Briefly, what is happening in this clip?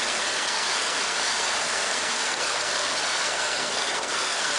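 Kubota ER587 combine harvester's diesel engine and threshing machinery running under load while it cuts rice.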